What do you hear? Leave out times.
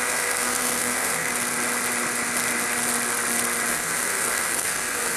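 Motor and propeller of a Zagi flying-wing RC plane heard from on board in flight.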